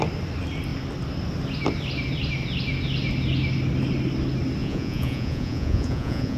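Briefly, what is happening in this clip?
Natural outdoor ambience: a steady high insect drone with scattered light ticks over a low rumble.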